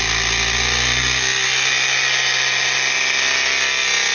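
Hilti battery press tool running steadily with a whine as its jaw presses a copper press fitting onto the pipe; its lowest hum drops away about one and a half seconds in.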